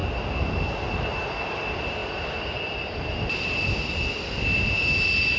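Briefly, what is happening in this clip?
Jet engines of a B-1B Lancer bomber running with a steady high-pitched whine over a low rumble.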